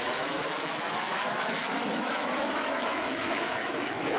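F-16 fighter jet's engine running at high power as it maneuvers overhead: a loud, steady jet roar whose tone slowly sweeps and phases as the aircraft moves.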